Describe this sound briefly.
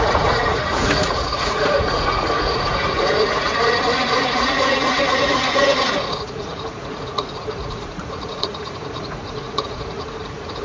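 Electric joint motors of an EOD robot's manipulator arm whining as the arm moves, with pitches that slide.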